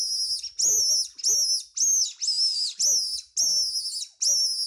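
Mouser version 2 fox call, a 3D-printed mouth-blown predator call, sucked and blown to make a run of short, high-pitched squeaks with a wavering pitch, about two a second. It imitates a mouse in distress, used to call in foxes.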